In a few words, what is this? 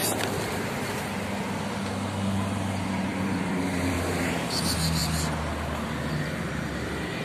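traffic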